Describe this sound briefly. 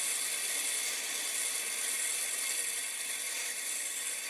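Abrasive disc on an angle-grinder gearbox, spun by a hand-cranked drill, cutting into a steel hacksaw blade.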